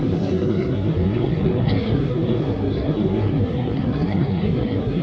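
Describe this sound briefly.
Steady low rumble inside the cabin of a jet airliner as it taxis, engines running at low power, with no rise in thrust.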